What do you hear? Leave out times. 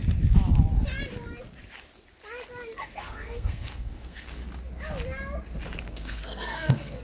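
Children's voices talking and calling out at a distance.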